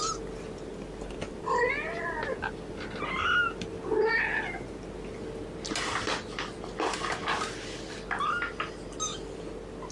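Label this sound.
kitten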